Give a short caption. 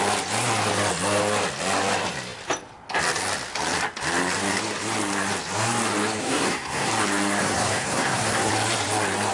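Cordless string trimmer running and cutting grass, its motor hum wavering in pitch under load with a hiss from the spinning line.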